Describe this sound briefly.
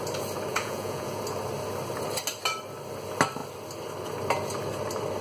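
Wooden spoon stirring diced tomatoes in a stainless steel saucepan, with irregular clicks and taps of the spoon against the pan over a steady cooking hiss.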